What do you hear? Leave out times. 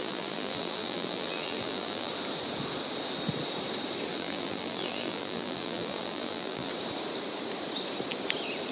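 Steady high-pitched chorus of insects, crickets or katydids, trilling on two pitches at once, over faint outdoor background.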